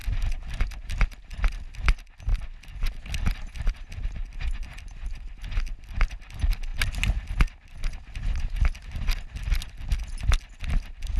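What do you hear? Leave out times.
A dog running through snow, heard from a camera strapped to its back: a rhythmic thumping of its bounding strides jolting the mount, with sharp crunches and clicks and a constant rubbing of fur and wind on the microphone.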